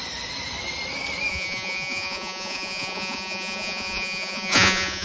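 A balloon pops with one sharp, loud bang about five seconds in, over a steady high-pitched whine that wavers slightly in pitch.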